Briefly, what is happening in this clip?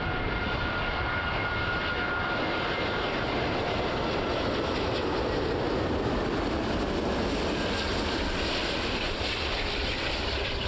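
Qantas Airbus A380's four Rolls-Royce Trent 900 turbofans on final approach.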